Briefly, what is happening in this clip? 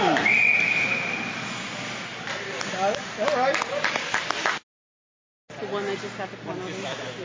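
Indoor ice-rink game sound: indistinct spectator voices and shouts over repeated sharp clacks and thuds of sticks, puck and boards.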